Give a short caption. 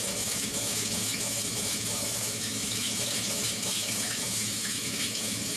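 Kitchen tap running steadily into a stainless steel sink, with light scrubbing of a small metal part under the stream.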